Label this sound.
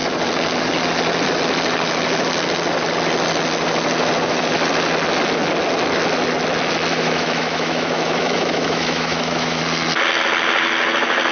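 helicopter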